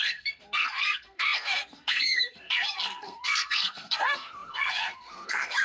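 A small Pomeranian puppy yapping rapidly in high-pitched barks, about two a second.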